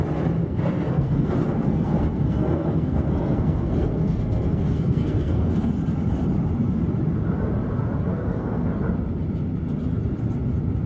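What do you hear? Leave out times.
Freight train of container and tank-container wagons passing close, a steady loud rumble of wheels on rail with scattered clicks as the wheels cross rail joints.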